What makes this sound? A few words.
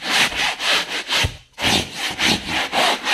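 scrubbing brush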